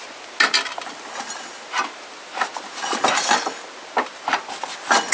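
Irregular light metal clicks and clinks from a mini chopper's cable-operated rear disc brake: the caliper's lever arm and return spring being worked.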